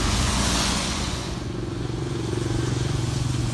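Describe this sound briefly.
Highway traffic of coaches and motorbikes passing one after another on a wet road. Tyre hiss on the wet surface and engine rumble swell and fade with each pass-by.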